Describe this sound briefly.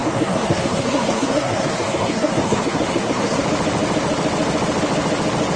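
Winkler+Dunnebier 527 GSV.38 envelope folding machine running at speed: a loud, steady, fast mechanical clatter.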